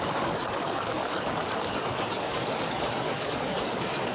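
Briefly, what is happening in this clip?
Gauge 1 live-steam model of BR Standard 9F 92220 Evening Star running steadily with a train of wagons: a fast, even rattle of exhaust beats and wheels on the track.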